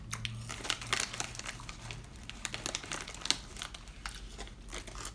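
Plastic chip bag crinkling in irregular small crackles as it is handled.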